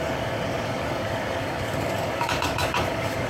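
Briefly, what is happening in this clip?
Steady low kitchen hum while a spatula spreads cooked rice in a pan.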